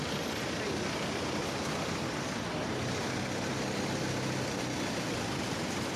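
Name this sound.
traffic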